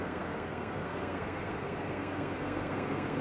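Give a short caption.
Steady rumble and road noise from inside a moving car driving alongside a moving freight train, with the train's running noise mixed in.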